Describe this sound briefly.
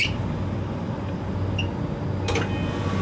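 Cabin sound of a Tokyu 3020 series commuter train at a station: a steady low hum of air conditioning and onboard equipment.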